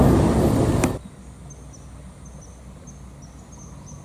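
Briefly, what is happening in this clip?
Jet airliner passing low overhead on approach.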